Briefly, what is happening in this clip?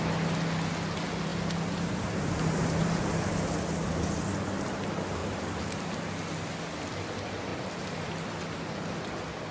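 Steady rain falling and pattering, with a low steady drone underneath for most of it.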